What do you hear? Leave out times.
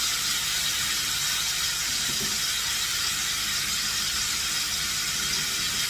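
Mixed vegetables that were soaked in hot water sizzling in hot oil in a frying pan. The sizzle is loudest as they go in and slowly dies down.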